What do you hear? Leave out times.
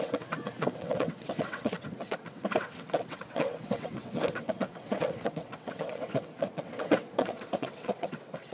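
Longboard wheels rolling over a concrete path: a steady rolling rumble with frequent, irregular clacks.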